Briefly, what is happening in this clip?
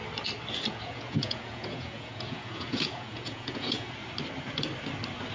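Scattered light metal clicks and taps as a 1911 pistol's slide and barrel bushing are handled and fitted at the muzzle end.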